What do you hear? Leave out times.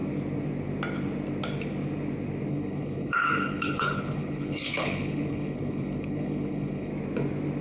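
Steel spoon scraping and tapping a small stainless steel bowl and a steel ladle knocking in a stainless steel pot: scattered short metal clinks.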